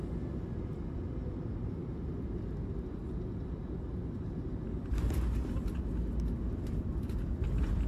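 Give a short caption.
Cabin noise of an Airbus A321neo on short final: a steady rush of air and engine noise from its Pratt & Whitney geared turbofans, with a faint steady whine.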